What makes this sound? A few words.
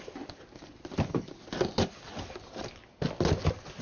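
cardboard box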